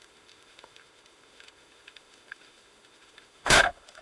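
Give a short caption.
Sharp knocks and clicks underwater from a spearfisher's speargun and gear being handled, scattered irregularly.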